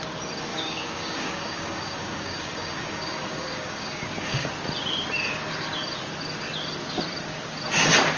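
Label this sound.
cricket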